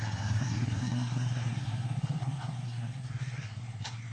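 Motorcycle riding past at low speed, its engine running with a steady pulse that swells in the first second or so and then fades as it moves away. A single sharp click sounds near the end.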